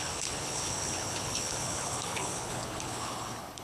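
Wood fire burning in a metal fire pit, a few sharp crackling pops over a faint steady hiss, the loudest pop just under half a second in. The sound cuts off abruptly near the end.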